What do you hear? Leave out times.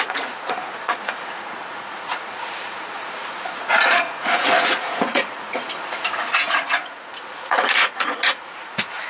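Metal cookware and utensils being handled.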